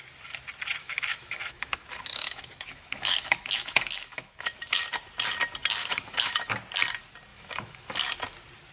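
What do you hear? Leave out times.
Hand socket ratchet clicking in irregular runs as it cranks down nylon-insert lock nuts on bolts.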